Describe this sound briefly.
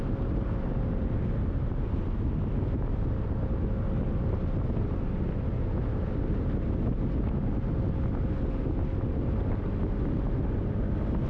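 A motorcycle riding along, with wind rushing steadily over the microphone and the engine's hum underneath, rising and falling slightly in pitch.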